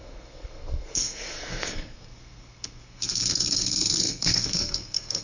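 Plastic parts of a K'nex ball machine clattering: soft rattles, then a dense run of rapid small clicks a little over three seconds in that lasts about a second, followed by a sharper click and a few scattered ticks.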